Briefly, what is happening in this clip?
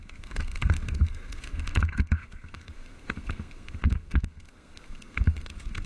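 Mountain bike rolling fast down a loose gravel trail: tyres crunching over the gravel and the bike rattling, with frequent sharp knocks and heavy thuds as it hits bumps.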